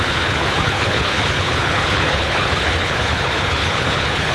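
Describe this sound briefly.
Steady rushing airflow and engine noise inside the flight deck of an Airbus A320 in flight.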